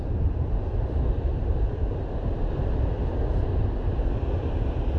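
Wind buffeting the microphone in a steady low rumble over the even rush of surf on the beach.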